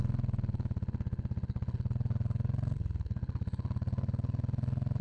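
Royal Enfield Classic 350's single-cylinder engine running, a steady, rapid exhaust beat that briefly dips about three seconds in.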